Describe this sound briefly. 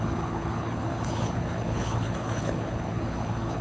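A steady low mechanical hum, as of a motor running continuously, with a few faint light clicks over it.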